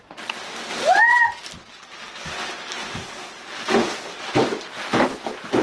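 Plastic wrapping, nylon fabric and a cardboard box rustling and scraping as a deflated airblown inflatable is pulled out of its box, in a run of rustles over the second half. About a second in, a short high cry rises and falls.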